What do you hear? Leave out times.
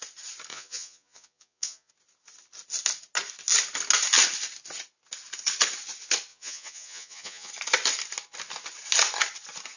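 Clear plastic packaging of an adhesive refill crinkling and rustling as it is handled and opened. A few faint clicks come first.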